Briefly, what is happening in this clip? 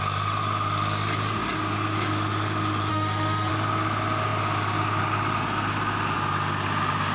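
Swaraj tractor's diesel engine labouring steadily as it hauls an overloaded sugarcane trolley, a load heavy enough to lift the tractor's front wheels off the road.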